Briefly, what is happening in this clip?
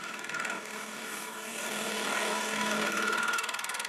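Wood lathe running while a small high-speed-steel turning tool cuts into the spinning wood, thinning a canteen's wall: a steady, loud cutting hiss over the lathe's hum, with two brief breaks.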